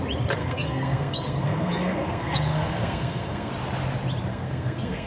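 Short, high squeaks repeated irregularly, each one quickly falling in pitch, over a steady low hum and background murmur.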